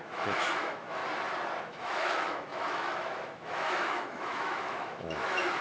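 A man breathing hard in and out close to his clip-on microphone through a set of seated Smith machine shoulder presses, about one breath a second with the effort of each rep.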